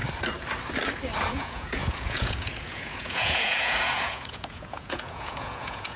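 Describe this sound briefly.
A bicycle being ridden along a road.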